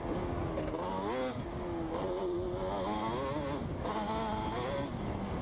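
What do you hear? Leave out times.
Yamaha Banshee's 350 cc twin-cylinder two-stroke engine breathing through replica Toomey T5 drag pipes, under hard riding with the revs climbing and dropping again and again as the throttle is worked and gears change.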